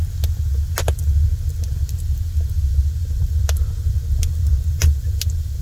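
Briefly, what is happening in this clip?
Wood fire crackling in a stone fireplace.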